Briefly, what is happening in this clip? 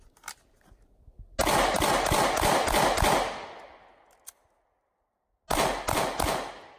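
A shot timer beeps.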